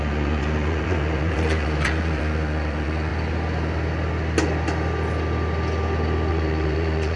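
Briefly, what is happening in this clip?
A vehicle engine idling: a steady low hum, with a few light clicks over it.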